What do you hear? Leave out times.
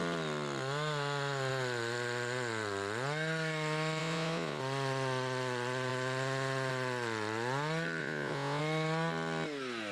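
Husqvarna L65 65cc two-stroke chainsaw idling.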